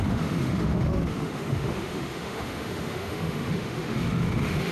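Wind rumbling on the microphone as the bicycle rides along, mixed with the running noise of the cars and motorbikes in the traffic around it.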